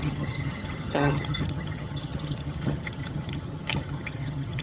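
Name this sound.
running water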